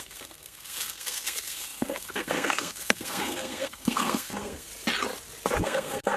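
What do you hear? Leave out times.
A metal spoon stirring and scraping flour, butter and milk into pancake batter in a large metal pot, in irregular strokes with clinks.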